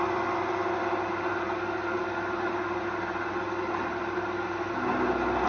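Milling machine spindle running at about 930 RPM while its cutter is fed by hand through the workpiece, cutting one tooth of a torque wrench nut. A steady machining noise with a steady hum that gets a little louder near the end.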